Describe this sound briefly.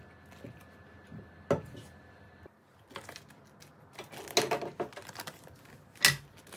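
Plastic vacuum-seal bag crinkling and rustling as it is handled and cut open with scissors, with a few sharp clicks.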